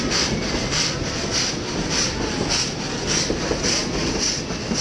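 Narrow-gauge steam train running: the locomotive chuffing evenly, a little under two beats a second, over a steady rumble of the carriage wheels on the track.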